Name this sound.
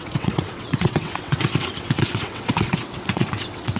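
horse hooves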